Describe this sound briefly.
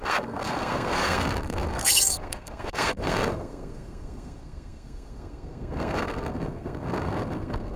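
Loud, gusting wind buffeting the action camera's microphone in the airflow of a tandem paraglider in flight, rising and falling in surges.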